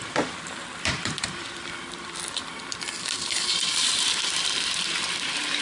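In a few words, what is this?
frying egg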